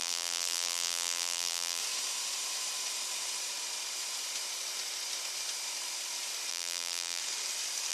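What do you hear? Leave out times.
Flexwing microlight trike in flight, heard from on board: the engine and propeller whine under a steady rush of wind.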